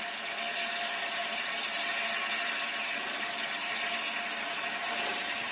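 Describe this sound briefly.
Steam hissing steadily from the Peppercorn A1 Pacific steam locomotive 60163 Tornado, a continuous loud hiss with a faint steady tone running through it.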